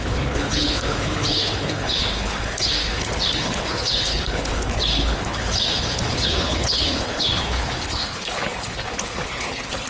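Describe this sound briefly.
Town fountain's spout pouring water steadily into its stone basin.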